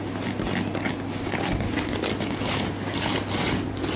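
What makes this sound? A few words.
scratching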